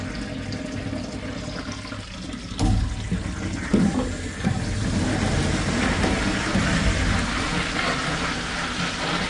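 Vintage Crane urinal's chrome flush valve flushing, with water rushing down the porcelain. The rush grows louder about two and a half seconds in, with one brief knock a little after that.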